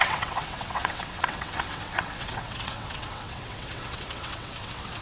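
Two Grant's gazelles fighting: irregular sharp clacks and taps, thinning out after about two and a half seconds, over a faint low hum.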